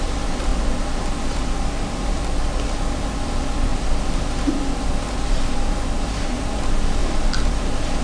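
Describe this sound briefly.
Steady background hum and hiss: a deep rumble with a few constant humming tones, its loudness swelling and falling a little.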